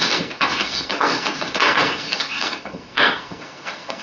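Chalk writing on a blackboard: a run of short scratching strokes, then a sharp tap about three seconds in.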